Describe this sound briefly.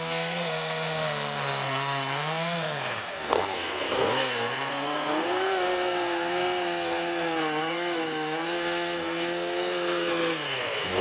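Two-stroke gas chainsaw running continuously while carving into a block of wood. The engine note sags and recovers several times as the chain is pushed into the wood and eased off.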